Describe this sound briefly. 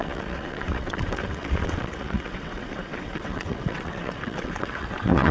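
Mountain bike riding down a dirt trail: tyres rolling over dirt and rocks with many small knocks and rattles from the bike, and wind buffeting the action camera's microphone.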